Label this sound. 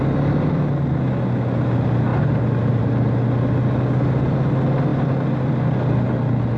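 snowmobile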